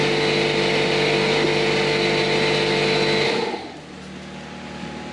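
Shop air compressor motor running steadily, then shutting off about three seconds in, leaving a quieter background hum.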